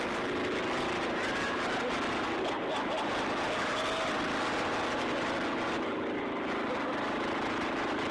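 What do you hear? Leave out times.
Monster school bus's 350 V8 engine running hard with road noise while under way, heard from inside the passenger cabin as a loud, steady din.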